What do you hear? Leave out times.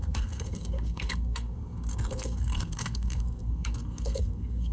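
A knife blade shaving and cutting into a bar of white soap, with frequent irregular crisp crackles as flakes and chunks break away.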